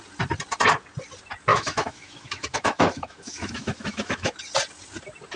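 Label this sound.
hammer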